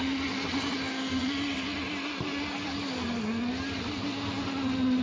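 Handheld electric concrete poker vibrator running with a steady hum, its needle in fresh concrete. The pitch dips briefly about three and a half seconds in.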